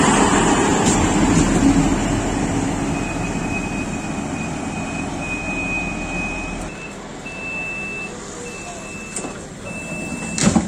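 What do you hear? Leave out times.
DB class 628 diesel railcar rolling in and braking to a stop.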